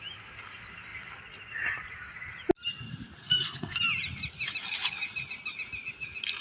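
Dry palm fronds crackling and rustling under a dog's paws as it noses about, starting about three seconds in. Over it, high chirping calls repeat quickly and evenly.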